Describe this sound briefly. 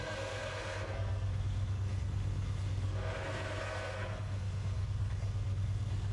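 Diesel locomotive's horn sounding three long blasts over the low drone of its engine. On the third blast the locomotive strikes a vehicle at a crossing with a loud crash.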